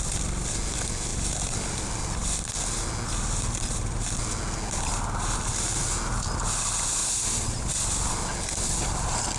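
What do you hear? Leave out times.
Plastic net wrap being cut and stripped off a round hay bale: scattered sharp snips and clicks.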